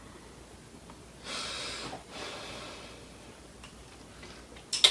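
A person breathing out through the nose: two short exhales, then a sharp click near the end.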